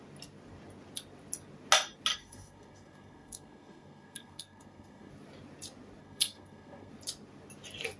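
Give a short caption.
Eating soup with a metal spoon: scattered light clinks of the spoon against the bowl and pot.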